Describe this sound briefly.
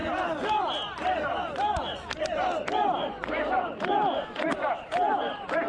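Crowd of mikoshi bearers shouting a chant together, many men's voices overlapping in a continuous rising-and-falling din, with scattered sharp short hits mixed in.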